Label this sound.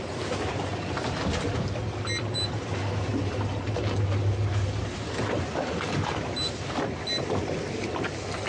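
outboard motor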